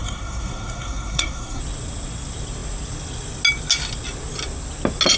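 Cooking utensils clinking against cookware, about six short sharp clinks spread out, the loudest two close together about three and a half seconds in, over a steady high chirring of crickets.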